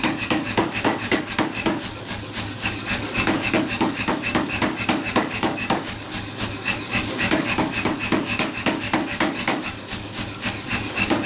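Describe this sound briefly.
Power hammer striking a hot, twisted iron bar in rapid, even blows, forging it back to a square section.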